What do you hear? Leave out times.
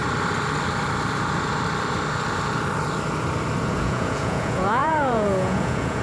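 A motor on a water tanker truck running steadily, with a constant drone and several held tones; the onlookers take it to be the pump sending water to the hose. Water hisses from the hose spray onto the plants.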